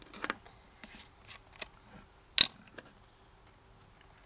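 Hands handling a doll's clothes close to the microphone: scattered rustles and light clicks, with one sharp knock about two and a half seconds in.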